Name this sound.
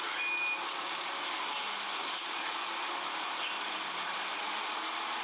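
reversing alarm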